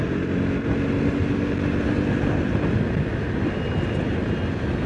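KTM RC 200's single-cylinder engine running steadily at highway speed, heard from the saddle with wind rushing over the microphone.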